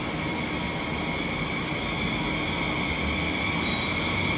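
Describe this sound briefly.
Frecciarossa 1000 (ETR400) high-speed electric train starting to pull out of the platform, its electric drive giving a steady whine of several high tones over a rushing noise that grows slowly louder.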